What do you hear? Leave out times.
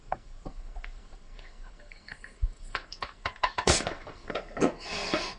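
Screw cap of a stainless steel drinking bottle being twisted open by hand: scattered clicks.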